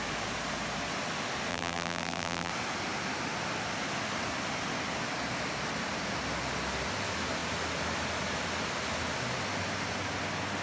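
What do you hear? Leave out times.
Loud, steady rush of North Sylamore Creek pouring over a low stone dam.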